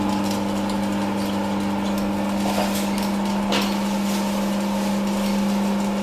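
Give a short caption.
Electric oil expeller (screw oil press) running steadily, a constant motor hum whose tone shifts a little late on.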